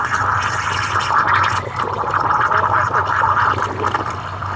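De'Longhi Stilosa's steam wand frothing milk in a pitcher: a steady hiss with gurgling, dipping briefly about two seconds in.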